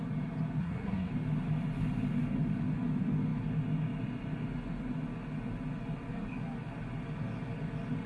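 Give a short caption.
Steady low rumble of a space shuttle's rocket engines during ascent, with the boosters still burning, played back over a room's speakers.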